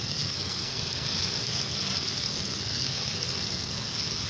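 Heavy rain pelting a moving car's roof and windshield, heard from inside the cabin as a steady hiss, with the car's low road rumble underneath.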